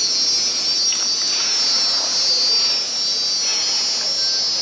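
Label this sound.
insect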